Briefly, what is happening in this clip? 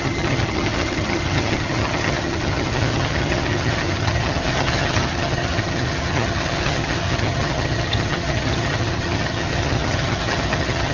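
Inside the cab of a Better.bike PEBL enclosed electric bike riding in rain.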